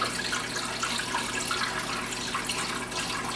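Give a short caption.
Water trickling and splashing steadily as it circulates through an overflow aquarium, with a low steady hum underneath.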